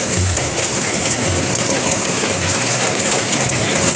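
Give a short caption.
Steady rain falling on a wet yard, an even hiss.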